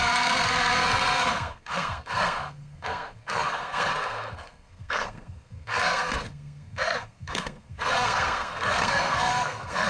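Small electric drive motors and gearbox of a Dickie-Simba radio-controlled toy snow groomer whining. The whine is steady for about two seconds, then comes in short stop-start bursts that rise and fall in pitch as the tracked toy is driven in spurts, and runs more steadily again near the end.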